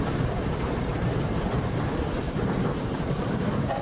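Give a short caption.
Antique steam traction engine running under way: quick, even exhaust beats and the clatter of its gearing and iron wheels, with a hiss of steam.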